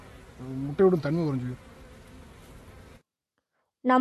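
A swarm of honey bees buzzing steadily around a broken-open nest. A short burst of a man's voice comes about a second in, and the sound cuts off abruptly near the end.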